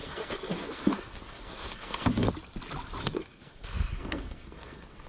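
Irregular knocks, bumps and rustling as a landed pike is handled out of the landing net on a plastic fishing kayak, with wind buffeting the microphone.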